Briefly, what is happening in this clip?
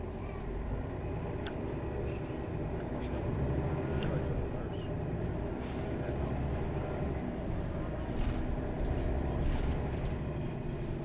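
Mercedes-Benz Citaro city bus's rear-mounted engine idling steadily while the bus stands at a stop, heard from just behind the bus. A few short sharp clicks and knocks sound over it.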